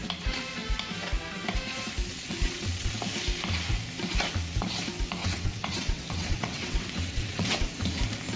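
Wooden spoon stirring cubed potatoes in a thick spiced sauce in a wok, with scattered scrapes and taps of the spoon against the pan, over the sizzle of the sauce frying. The sizzle grows louder about two seconds in.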